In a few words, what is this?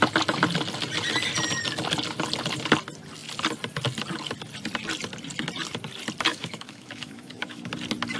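stirring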